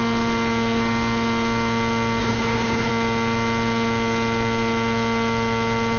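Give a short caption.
Electric motor and propeller of a small FPV model plane running at steady cruise throttle, heard through the onboard microphone as a constant drone.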